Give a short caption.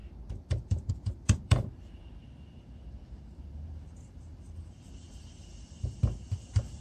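Scattered sharp taps and knocks from hands working on a bamboo cutting board while a raw salmon fillet is seasoned. They come singly and in quick clusters.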